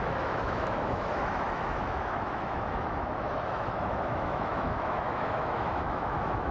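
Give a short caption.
Steady motorway traffic: tyre noise and engines of lorries and cars passing at speed, swelling and easing as vehicles go by.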